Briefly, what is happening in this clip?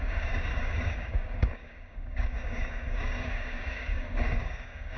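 Dog sled running along a snowy trail: a steady scraping hiss from the runners over the snow, with frequent knocks and rattles and a low rumble as the sled bumps along.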